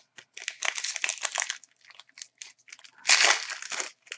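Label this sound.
card pack wrapper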